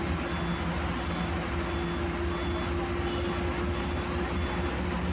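Express bus heard from inside the cab while driving: a steady engine drone with a low rumble under a constant hiss of tyres on the wet road and rain on the windscreen.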